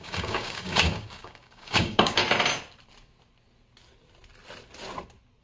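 Plastic wrapping rustling and crinkling as a mini electric chainsaw is unwrapped and handled, in two loud bursts in the first half with a few sharp knocks about two seconds in, then softer rustles near the end.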